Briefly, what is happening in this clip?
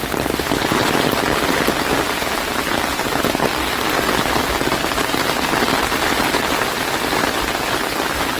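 Rain falling steadily on tropical foliage and a wet paved path, with many separate drop hits close by.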